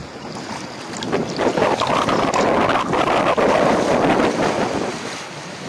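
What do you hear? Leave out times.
Sea surf washing onto a beach, with wind buffeting the microphone.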